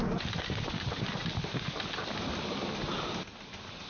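Dense crunching and scuffing of footsteps and hands on loose, dry dirt, many small crackles close together. About three and a half seconds in it drops suddenly to a quieter outdoor hiss.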